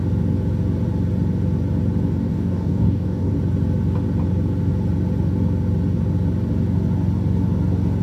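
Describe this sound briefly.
Laboratory fume hood's exhaust fan running: a loud, steady, noisy rumble as it draws air out of the hood.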